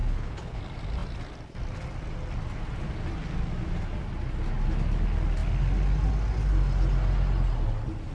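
Street traffic rumbling steadily and low, with motor vehicles and a tram passing. It cuts out briefly about one and a half seconds in.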